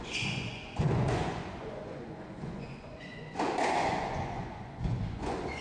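Squash rally: a string of sharp hits a second or two apart as the ball is struck by the rackets and smacks off the court walls, each hit ringing briefly in the court, with short high squeaks in between.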